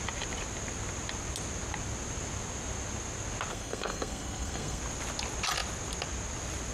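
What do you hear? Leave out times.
Scattered small clicks and taps from handling the rifle and gear at the shooting bench.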